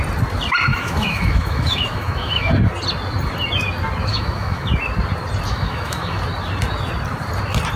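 Small birds chirping in the background, with light thuds of a dog and a person moving about on the grass. A louder, sharper call stands out about a second in, and a brief low sound near three seconds.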